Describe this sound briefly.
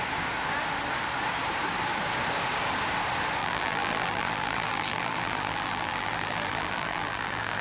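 A large pack of road-racing bicycles sweeping past.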